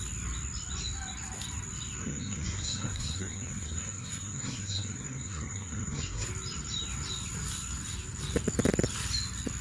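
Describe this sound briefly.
Outdoor rural ambience.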